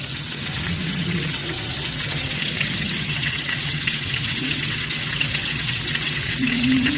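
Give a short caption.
Indian mackerel (bangda) pieces shallow-frying in oil in a non-stick pan: a steady sizzle, with a low hum underneath.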